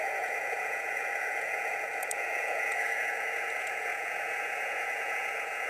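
Yaesu HF transceiver's speaker giving a steady hiss of open-band noise on 20 metres, held to the narrow voice passband of a single-sideband receiver, with no station transmitting.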